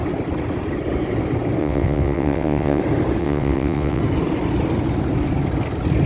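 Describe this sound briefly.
Steady engine and road noise of a vehicle being driven, heard from inside the cabin as a low, even drone.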